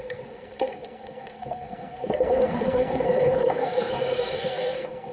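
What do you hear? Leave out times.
A scuba diver breathing underwater through a regulator.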